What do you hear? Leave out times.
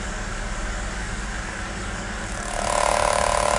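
Electromagnetic body-sculpting machine pulsing in its manual wave program, its sound changing as it moves from one programmed wave to the next.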